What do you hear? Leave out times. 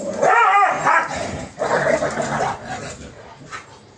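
A dog vocalizing.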